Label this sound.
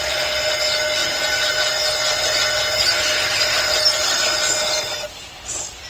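RC car motor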